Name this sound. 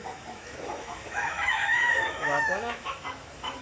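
rooster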